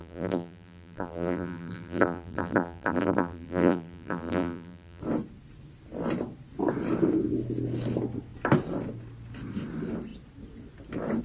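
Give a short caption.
Greased gears in a Grizzly G0768Z lathe's gearbox being turned slowly, giving irregular clicks and short scraping rubs as the teeth move past each other. One gear does not mesh properly.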